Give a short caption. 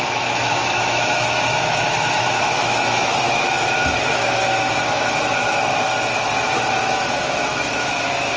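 Motor-driven bakery dough roller running with a steady mechanical hum.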